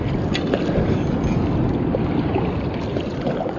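Water sloshing and splashing against an inflatable kayak, with wind buffeting the microphone and a few sharp clicks, the sharpest about half a second in.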